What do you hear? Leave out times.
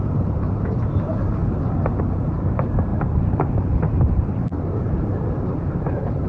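Steady low background rumble with a faint hum.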